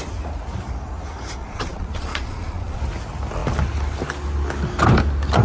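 Driver's door of a 2023 Toyota Hilux being unlatched and opened: a sharp latch click about four and a half seconds in, then a second smaller click, after a few faint clicks.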